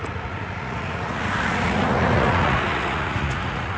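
A passing vehicle, its noise swelling to a peak about two seconds in and then fading, over a steady low hum.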